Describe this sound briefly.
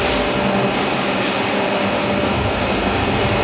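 Two-roll hydraulic thread rolling machine running, its grooved dies rolling a thread into a metal rod under coolant: a steady rubbing grind with a fast pulsing hiss.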